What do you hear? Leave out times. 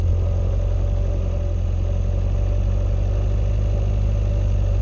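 Swamp buggy's engine running steadily at close range while the machine drives over soft muskeg: a loud, continuous low drone.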